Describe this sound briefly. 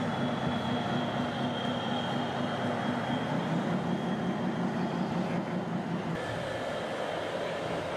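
Radio-controlled scale semi-truck models running, with an engine-like drone.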